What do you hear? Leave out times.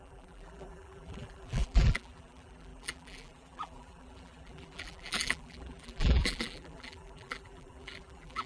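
Small garden birds, a Eurasian blackbird and a tit, landing and taking off close to the microphone. There are a few sudden wing flutters and knocks on the wood.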